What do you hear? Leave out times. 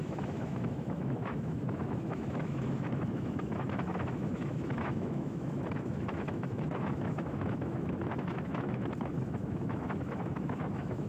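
Wind buffeting the microphone of a camera on a moving motorcycle in the rain: a loud, steady, low rush, broken by frequent short crackles.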